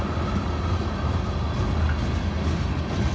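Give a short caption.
Freight cars rolling slowly past on wet rail with their brakes applied.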